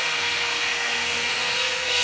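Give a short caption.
DeWalt router running at speed as a CNC spindle, its bit cutting a groove into a clamped board: a steady high motor whine over the rasp of the cut.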